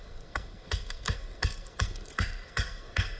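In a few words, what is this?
wood chopping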